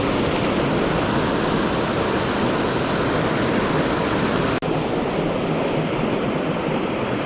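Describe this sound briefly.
Mountain stream rushing steadily.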